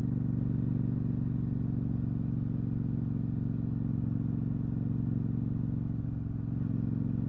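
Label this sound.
motorcycle engine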